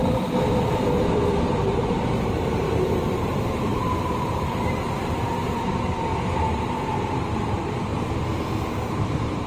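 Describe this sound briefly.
Kyoto Subway Tozai Line train heard from inside the car, running through a tunnel and slowing into a station.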